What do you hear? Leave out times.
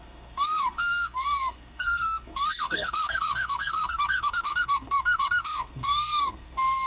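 Squeaky Mew toy squeezed over and over: short high-pitched squeaks, each rising and falling in pitch, in quick runs.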